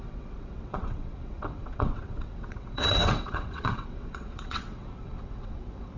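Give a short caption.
Scattered light clicks and taps of hands shifting a plastic thermostat backplate against a wall.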